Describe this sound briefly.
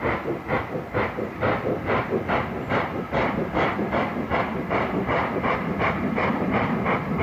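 Steam locomotive working under power, its exhaust beats coming in a quick, even rhythm and growing steadily louder as the train approaches.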